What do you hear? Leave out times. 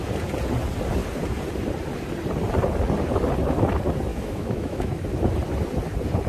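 Wind buffeting the microphone and water rushing and splashing past the hulls of an F31 trimaran sailing in a breeze, with a few short creaks from the double-reefed mainsail.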